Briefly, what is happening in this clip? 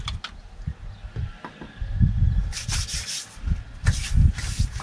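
Handling noise: a plastic hose rubbing and scraping as it is pushed into a manual gearbox's fill hole.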